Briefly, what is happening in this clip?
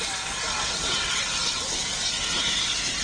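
Steam locomotive standing at a platform, venting steam with a steady hiss.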